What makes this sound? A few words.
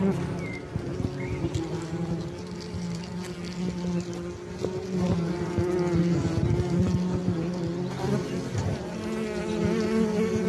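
wasp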